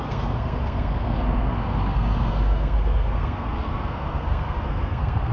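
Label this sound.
cat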